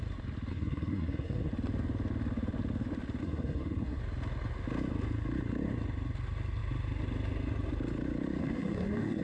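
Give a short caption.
Enduro motorcycle engine running as it is ridden, the revs rising and falling throughout.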